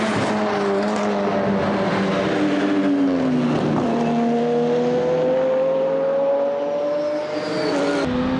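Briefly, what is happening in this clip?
Pagani Zonda GR's 6-litre Mercedes-Benz AMG V12 race engine at speed. Its pitch climbs through the gears and drops sharply at each upshift, rising and falling repeatedly as the car accelerates and slows for corners.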